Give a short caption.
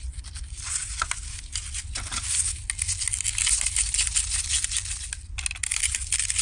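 Scratchy scraping and rustling as gloved hands work a die-cast model car's metal body and plastic chassis apart with a screwdriver.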